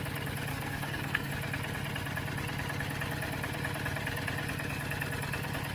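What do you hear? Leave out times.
Kubota RT120 single-cylinder horizontal diesel on a two-wheel walking tractor, running with a steady chugging beat.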